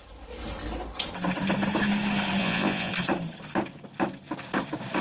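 Rusted steel front wing of a Mk2 Ford Escort being pulled and flexed by hand. A steady low tone sounds for about two seconds, then a string of sharp metallic clicks and knocks as the rotten panel shifts on what little welding still holds it.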